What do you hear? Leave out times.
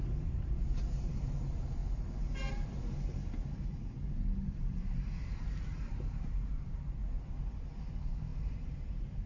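Steady low road and engine rumble inside a Mazda3's cabin.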